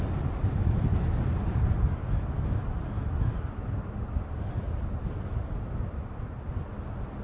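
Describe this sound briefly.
A car driving, with steady road rumble and wind buffeting the microphone.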